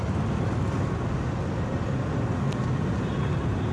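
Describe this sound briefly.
Steady low rumble of outdoor background noise by railway tracks.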